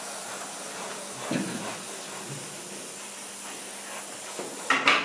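Airbrush hissing steadily as it sprays paint, ending about five seconds in with a short, louder burst as it stops.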